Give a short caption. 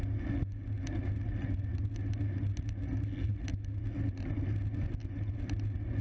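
Steady, loud wind rumble on the microphone with road and tyre noise from a road bicycle riding at race speed, with scattered small ticks and rattles.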